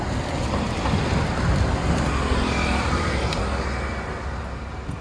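Street traffic rumble: a steady low drone, swelling about two seconds in as a vehicle goes by, then slowly dying away.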